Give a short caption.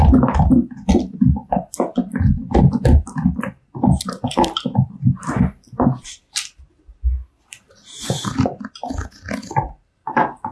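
Boxer dog gnawing on a deer antler: irregular clicking and scraping of teeth on the hard antler.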